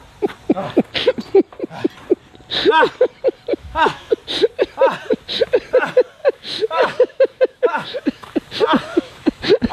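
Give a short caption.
A man grunting and gasping hard with every breath while pushing a loaded Prowler push sled flat out.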